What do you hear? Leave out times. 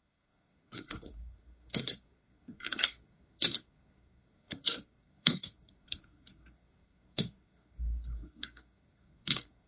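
Small sealing wax beads clicking as metal tweezers pick them out of a plastic compartment box and drop them into a metal wax melting spoon.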